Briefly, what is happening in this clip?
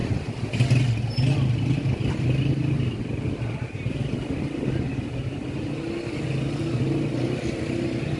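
Busy street traffic, motorcycle and car engines running and passing steadily.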